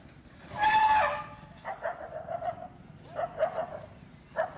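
Puppies barking and yapping in short clusters, with one loud, drawn-out high cry about a second in.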